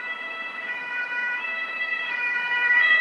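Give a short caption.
Two-tone siren of an emergency vehicle.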